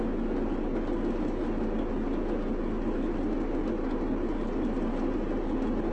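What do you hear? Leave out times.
Electric yam pounding machine running, a loud, steady machine noise with a constant low hum that does not change.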